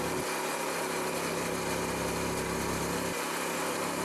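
Four-speed motorcycle engine running steadily while riding. The deep rumble underneath falls away about half a second in, comes back, and falls away again near the end.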